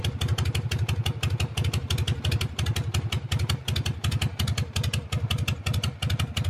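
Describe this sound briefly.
Harley-Davidson Shovelhead V-twin engine idling steadily, each firing beat distinct.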